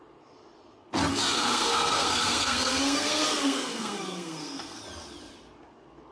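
Mixer-grinder motor whipping mayonnaise in its steel jar, run in one short burst: it starts abruptly about a second in, runs for a couple of seconds, then winds down with falling pitch as it coasts to a stop. A light click near the end.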